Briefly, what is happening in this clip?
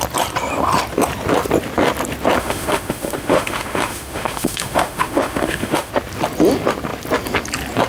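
Crisp crunching and chewing of a raw yardlong bean close to a clip-on microphone: many sharp crunches in quick succession.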